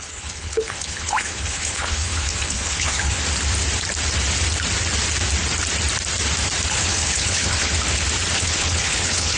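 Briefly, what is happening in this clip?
Water sounds: a few separate drips or plops.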